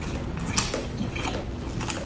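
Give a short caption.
A person biting and chewing crisp fried food close to the microphone: many sharp, irregular crunches and mouth clicks.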